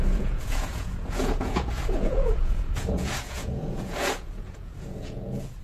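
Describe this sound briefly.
Domestic cats mating, giving several low, wavering yowls and growls, with scuffling clicks.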